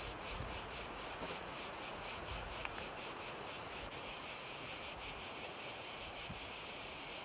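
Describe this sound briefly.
Steady, shrill chorus of insects in the forest, a dense high buzz with a fine fast pulse.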